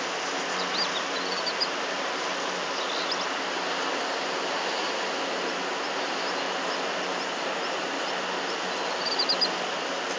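Small birds chirping outdoors: a few short runs of quick high notes now and then, the loudest near the end, over a steady hiss.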